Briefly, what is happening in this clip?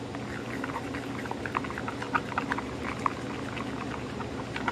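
Shampoo-and-salt slime being mixed by hand in a plastic bowl.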